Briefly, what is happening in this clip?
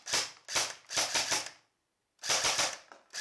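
Tokyo Marui SIG 552 electric airsoft gun firing single shots on semi-automatic: about a dozen quick shots in two strings.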